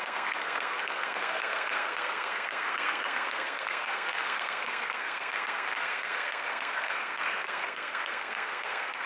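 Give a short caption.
The last piano chord fades into near silence.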